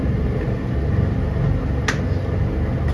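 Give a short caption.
Cooking oil heating in a non-stick frying pan over a gas stove, over a steady low rumble.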